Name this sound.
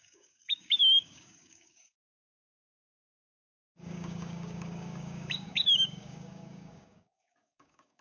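bulbul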